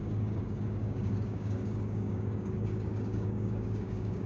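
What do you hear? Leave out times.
Cabin noise inside a moving route bus: the engine's steady low drone and hum mixed with tyre and road rumble.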